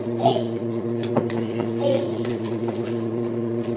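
A steady hum from a kitchen appliance, with a few light clicks and knocks from things being handled at the counter.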